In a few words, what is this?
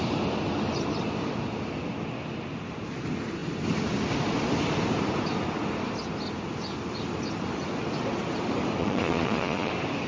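ocean waves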